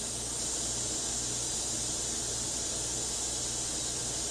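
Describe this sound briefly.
CNC plasma cutter's torch cutting steel plate.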